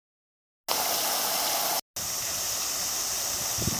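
Pond fountain spray falling back onto the water surface: a steady splashing hiss that starts about a second in, with a short break just after two seconds and a few low rumbles near the end.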